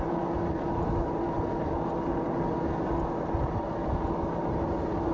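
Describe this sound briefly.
Wind buffeting the microphone of an electric bike riding at speed, over the steady whine of a Rad Power Bikes e-bike's hub motor. The whine falls slightly in pitch as the bike slows.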